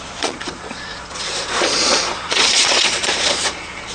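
Paper and card rustling as a folded paper sheet is handled and pulled from a cardboard box, a few light clicks at first and then a couple of seconds of crinkling.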